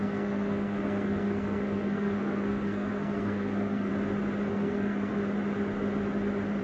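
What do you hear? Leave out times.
A steady, unchanging hum with a constant low tone, like a machine running in the room.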